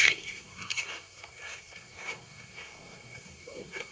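Papad bitten with a loud crunch just after the start, then chewed with smaller crackly crunches.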